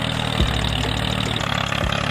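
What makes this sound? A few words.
tractor engine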